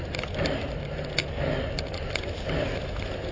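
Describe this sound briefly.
A cyclocross bike ridden over grass and fallen leaves, heard from a camera riding along: wind on the microphone, tyre and drivetrain noise, and a few sharp rattling clicks.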